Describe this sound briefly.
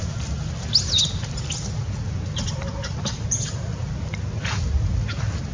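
Baby macaque squealing.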